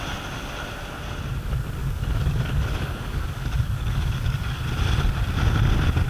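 Strong wind buffeting the microphone on a sailing ship's deck: a rough, gusting rumble that builds about a second in, with a faint steady whine underneath.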